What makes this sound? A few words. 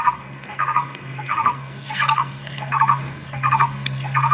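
animal call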